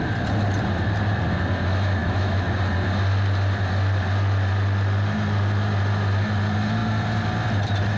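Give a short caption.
USRA B-Mod dirt modified's V8 engine running hard at racing speed, heard loud from inside the cockpit.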